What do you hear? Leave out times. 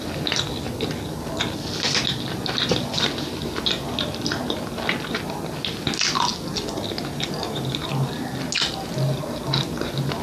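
Close-miked ASMR chewing of a soft sonho, a Brazilian sweet fried bun filled with goiabada (guava paste): many short mouth clicks and smacks at irregular intervals.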